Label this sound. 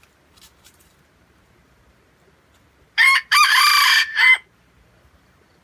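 rooster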